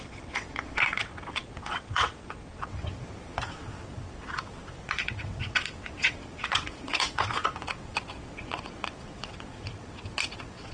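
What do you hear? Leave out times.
Light clicks and taps of hand work with pliers and a wire hook eye.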